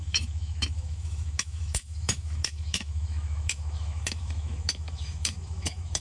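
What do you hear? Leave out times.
Blacksmith's hand hammer striking a golok (single-edged machete) blade on an anvil while forging it. The sharp blows come irregularly, often in quick runs of several with short pauses between, over a steady low hum.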